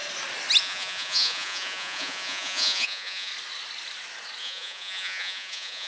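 Birds chirping over outdoor background noise: short, sharp, falling chirps about once a second, then the ambience drops suddenly about three seconds in and fainter chirps carry on.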